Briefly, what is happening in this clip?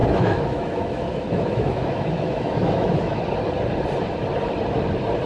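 ET2M electric multiple unit running at speed, heard from inside the passenger car.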